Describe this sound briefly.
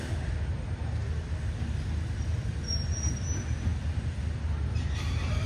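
D19E diesel-electric locomotive approaching a level crossing, with a steady low engine rumble.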